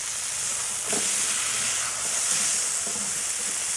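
Steak sizzling in a frying pan on a wood-burning camp stove as it is lifted and turned with tongs. The hiss is steady and grows a little louder about a second in.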